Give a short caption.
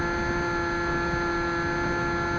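Bixler foam RC plane in flight, heard from its onboard camera: the electric motor and pusher propeller whine at a steady, unchanging pitch over a rush of wind noise.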